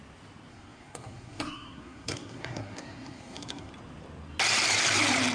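Wire balloon whisk beaten fast in a ceramic bowl of thin dalgona-coffee mixture for about a second, rattling against the bowl and splattering the liquid. A few light clicks come before it.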